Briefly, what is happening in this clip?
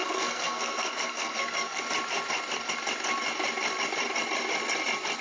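Woodturning work on a large wood lathe.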